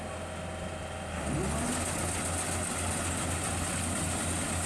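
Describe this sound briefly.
Yanmar combine rice harvester's diesel engine running.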